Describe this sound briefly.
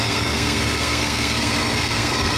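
DEKO cordless electric caulking gun running steadily, its small geared motor driving the plunger to push silicone sealant out of the cartridge. It has a steady whine.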